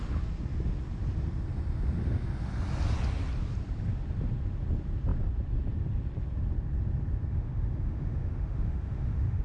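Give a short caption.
A vehicle driving steadily: constant engine hum and road rumble with wind noise on the microphone.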